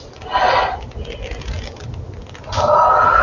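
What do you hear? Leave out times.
A woman breathing hard while doing weighted sumo squats.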